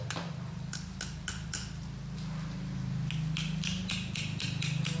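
Small washing-machine motor, just rebuilt with a local replacement bearing, running with a steady low hum and a run of sharp clicks, more frequent in the second half. It runs a little noisy, put down to the non-Japanese bearing.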